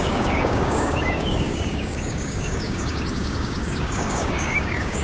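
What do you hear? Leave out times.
Nature ambience.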